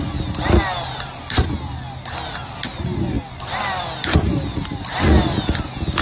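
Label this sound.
pulsejet engine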